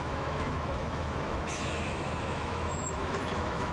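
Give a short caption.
A bus running along the road, heard from inside its cabin: a steady engine drone with road noise.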